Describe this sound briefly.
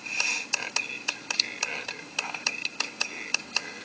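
Playback from a small Sony voice recorder's speaker of an earlier take.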